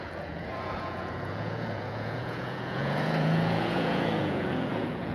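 Off-road 4x4 SUV engine revving under load as it crawls over rough ground and passes close by. The engine note rises and is loudest about three seconds in, then the sound cuts off abruptly near the end.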